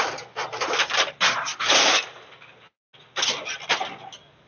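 Irregular loud bangs, scrapes and clatter in quick clusters, with a brief total dropout about three seconds in, then a few more knocks that die away.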